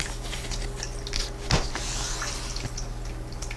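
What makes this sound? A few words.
click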